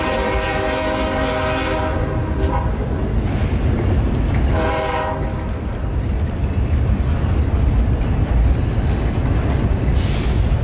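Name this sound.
train horn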